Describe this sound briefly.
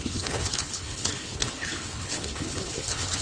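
Rohu fish curry boiling hard in an iron kadai over a wood fire: a faint, steady bubbling with many small pops and crackles.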